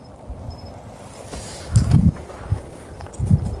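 Rustling and a few dull low thumps from a golfer moving about and setting a ball on an artificial-turf hitting mat, the strongest thump about halfway through and another near the end.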